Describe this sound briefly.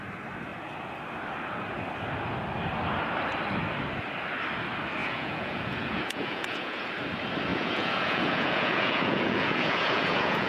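Boeing 787-9 Dreamliner on final approach with its landing gear down, the steady noise of its jet engines growing louder as it comes nearer.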